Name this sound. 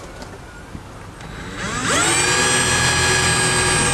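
drill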